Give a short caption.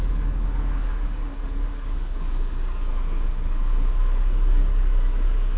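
Truck engine and road rumble heard from inside the cab while crawling through slow autobahn traffic, a steady deep drone.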